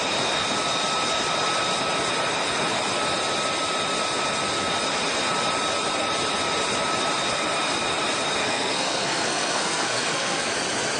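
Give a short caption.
F-35C's Pratt & Whitney F135 turbofan running at close range.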